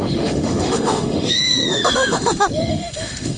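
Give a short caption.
Wind rumbling on the phone microphone.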